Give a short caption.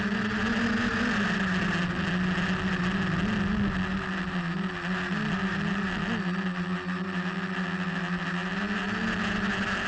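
Quadcopter's electric motors and propellers buzzing, heard from a camera mounted on the frame.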